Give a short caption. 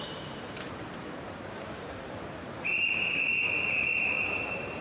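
Two blasts on a swimming referee's whistle, each a single steady pitch.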